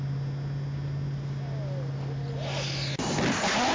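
Model pulsejet engine running with a steady low drone. A little after three seconds in it cuts off abruptly and a loud rushing noise takes over.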